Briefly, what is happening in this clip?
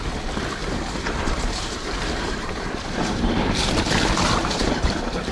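Mountain bike ridden along a wet, muddy dirt trail.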